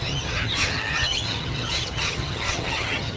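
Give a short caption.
A chorus of wild birds: many short, high chirps and twitters from several birds, over a steady outdoor hiss.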